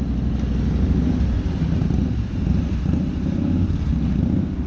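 Motorcycle engines running near idle with a steady low rumble as the bikes creep along at walking pace.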